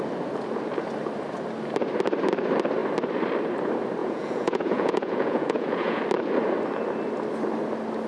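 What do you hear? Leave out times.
Fireworks going off: sharp bangs and cracks over a steady background noise.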